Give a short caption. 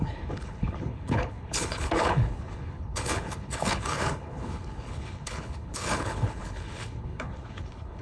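A few scattered knocks and clicks of handling.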